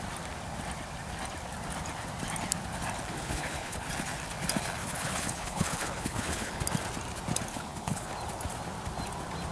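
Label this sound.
horse hooves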